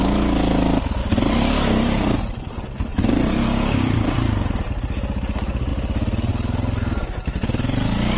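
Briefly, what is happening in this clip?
KTM 450 EXC single-cylinder dirt bike engine running under load.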